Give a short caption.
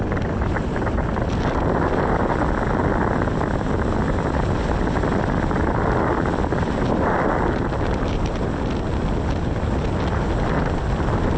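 Steady rush of wind and road noise from a moving car, heard from inside the car, with no change in pitch or loudness.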